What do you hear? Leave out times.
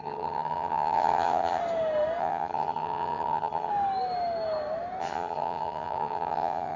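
Siren wailing.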